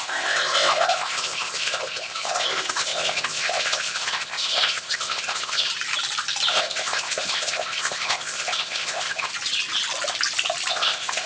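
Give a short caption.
Water pouring steadily from a bamboo pipe into a small pond.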